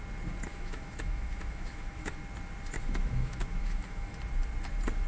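Light, irregular taps and scratches of a stylus writing by hand on a drawing tablet, over a steady low electrical hum.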